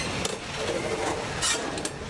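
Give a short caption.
BR Standard Class 2MT 2-6-0 steam locomotive 78022 running slowly past.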